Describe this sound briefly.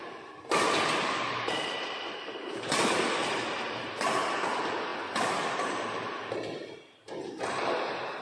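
Badminton rackets striking a shuttlecock in a fast doubles rally.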